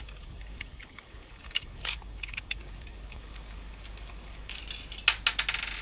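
Small screws being undone with a screwdriver from a tape drive's circuit board and set down on a wooden bench: light scattered metal clicks and scrapes, with a quick run of louder rattling clicks about four and a half seconds in.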